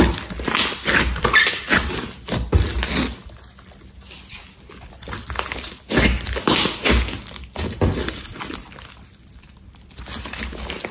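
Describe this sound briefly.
Hands stretching, folding and squeezing a large mass of slime mixed with clay, making sticky crackling and popping.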